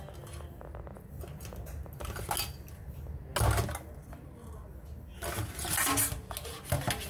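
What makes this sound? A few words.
crab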